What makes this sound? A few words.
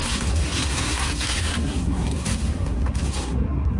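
aluminium foil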